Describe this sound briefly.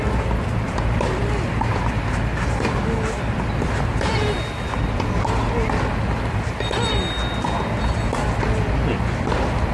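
Tennis balls struck by rackets in rallies on several clay courts.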